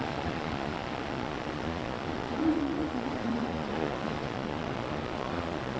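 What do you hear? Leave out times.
Steady rush of flowing river water.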